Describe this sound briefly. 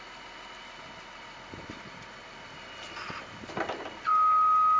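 Caterpillar backhoe loader's diesel engine running as it works the snow, with a couple of knocks.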